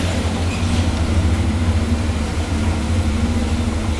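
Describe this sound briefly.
A 1980 ValmetSchlieren traction elevator running, a steady low hum inside the car.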